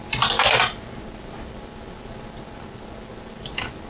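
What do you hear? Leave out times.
Computer keyboard typing: quiet, scattered clusters of keystrokes with pauses in between.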